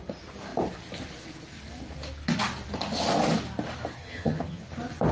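A series of sharp knocks, about six of them, unevenly spaced, the loudest about three-quarters of the way through.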